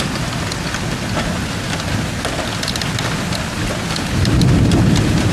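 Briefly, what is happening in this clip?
Steady rain with scattered sharp drop ticks.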